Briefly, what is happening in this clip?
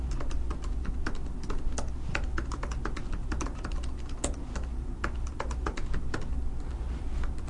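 Typing on a computer keyboard: irregular runs of sharp key clicks, over a low steady hum.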